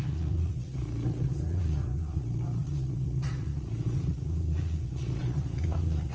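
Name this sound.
cat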